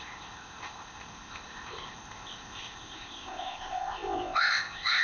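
A crow cawing twice near the end, two short loud calls, after a quieter pitched call or voice about three seconds in.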